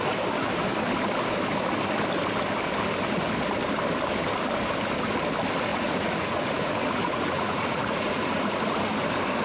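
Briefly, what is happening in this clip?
Mountain river rushing steadily over rocks, a continuous even water noise.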